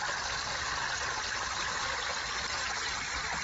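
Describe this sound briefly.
Backyard koi pond waterfall: water trickling and splashing steadily over stacked stone ledges into the pond.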